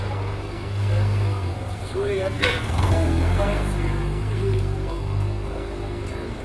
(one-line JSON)
{"title": "R.Sidi Abdelaziz, Marrakesch, Marokko - waiting at a busy street corner", "date": "2014-02-28 18:00:00", "description": "Busy early evening street corner at Route Sidi Abdelaziz\n(Sony D50, OKM2)", "latitude": "31.63", "longitude": "-7.99", "timezone": "Africa/Casablanca"}